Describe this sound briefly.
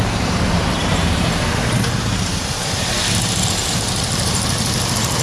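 Low, steady engine rumble of slow-moving road vehicles close by: a pickup truck and a tractor-trailer creeping along a street, with a few brief clicks and knocks.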